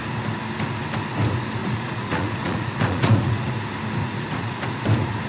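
Steady low background hum, with a few faint ticks and rustles from fingers working thin monofilament fishing line through a hook eye.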